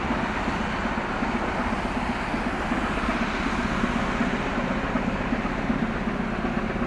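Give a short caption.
Steady low drone of a passing container ship, its engine hum over an even rush of water from the bow wave.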